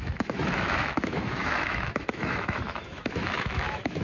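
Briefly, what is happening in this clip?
Fireworks display going off.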